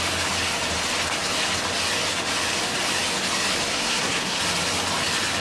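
Spice paste of onion, ginger, garlic and ground spices with a little water sizzling and bubbling steadily in a frying pan while a spatula stirs it: the masala being fried down until its raw flavour cooks off.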